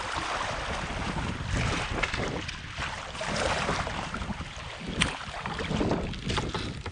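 Shallow river water rippling and splashing around a drifting kayak, with gusts of wind buffeting the microphone and a few sharp ticks.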